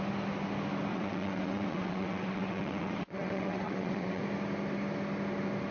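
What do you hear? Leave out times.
Steady mechanical hum of running machinery, unchanging in pitch and level.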